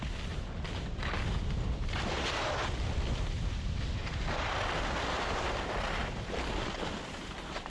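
Wind buffeting the microphone of a moving skier, with the hiss and scrape of ski edges on snow swelling several times as the skier turns, loudest about two and four and a half seconds in.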